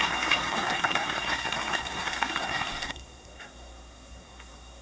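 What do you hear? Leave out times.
A pot of budae-jjigae stew boiling hard on a gas stove, a steady bubbling hiss.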